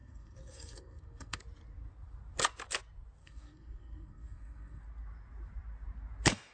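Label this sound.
air gun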